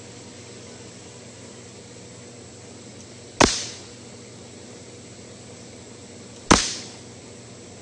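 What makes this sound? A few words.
BB gun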